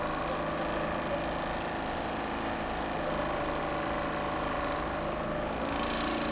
narrow street, train stops 1m from the table on the sidewalk, engine sound